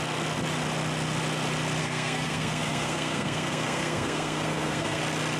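A small engine running steadily with a constant low hum, under a broad even hiss.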